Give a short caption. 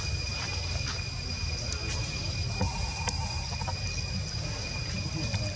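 A steady high-pitched insect drone with no change in pitch, over a low rumble.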